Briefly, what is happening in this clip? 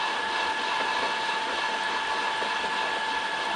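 Small metal lathe running steadily while the tool takes a light cut on the tapered head of a slender valve pin.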